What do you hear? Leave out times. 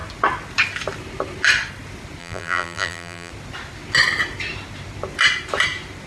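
Metal spoon clinking against a ceramic plate as it pulls apart roast chicken: a dozen or so irregular sharp clinks.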